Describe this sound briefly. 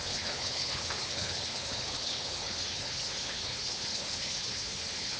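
A steady, high-pitched chorus of cicadas that holds at one level throughout.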